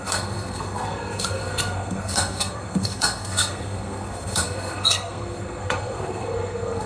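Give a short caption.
Kitchen knife cutting carrot directly on a marble countertop: about a dozen sharp, irregular knocks of the blade striking the stone.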